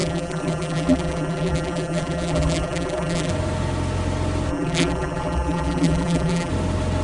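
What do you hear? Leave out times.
Tractor engine running steadily at a constant speed, a low hum with a steady whine over it, while it powers the slow hydraulic raising of a mobile grain dryer's drying column.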